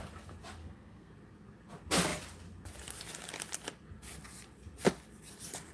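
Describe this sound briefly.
1989 NBA Hoops wax card packs being handled and torn open.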